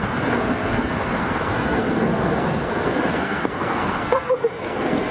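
Waterfall water rushing steadily, with a brief voice sound about four and a half seconds in.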